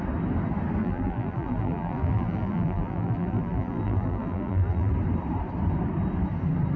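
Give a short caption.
Boeing 757-200's Rolls-Royce RB211 jet engines at takeoff power as it climbs away.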